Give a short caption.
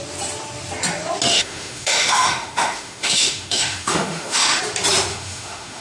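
Steel ladle scraping and clinking against a thin metal wok in irregular strokes, with chopsticks, as browned chicken pieces are scooped out of the pan.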